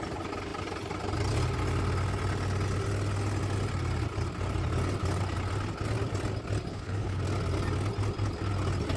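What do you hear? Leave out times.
Farm tractor's diesel engine running under load, heard from the driver's seat with a strong low hum, as the gears are worked and the tractor drives.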